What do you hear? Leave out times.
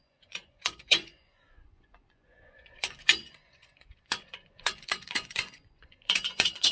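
A hand wrench tightening a nut on a bolt through a steel light bracket: sharp metallic clicks and clinks in quick bursts, five runs of several clicks each with short pauses between.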